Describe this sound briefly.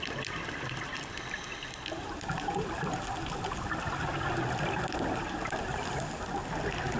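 Underwater sound picked up by a scuba diver's camera.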